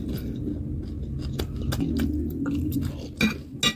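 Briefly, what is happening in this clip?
A metal spoon clinking and scraping on a ceramic plate in scattered sharp clicks as the last of the chatpate is scooped up, between close-miked chewing of mouthfuls of it.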